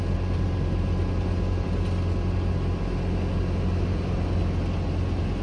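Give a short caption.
Euro 3 Cummins diesel engine of a Dennis Dart SLF single-deck bus running steadily, a constant deep drone at an even pitch, heard from inside the passenger saloon.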